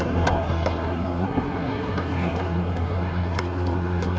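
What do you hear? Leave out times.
Scattered sharp clicks and snaps of a flat pry tool working plastic push-pin rivets out of a car's front bumper cover, over a steady low rumble of vehicle traffic.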